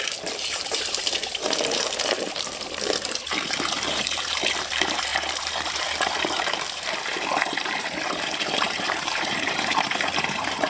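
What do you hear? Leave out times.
A stream of running water splashing over raw chicken pieces as they are rinsed and rubbed by hand in a bamboo basket and a steel pot of water.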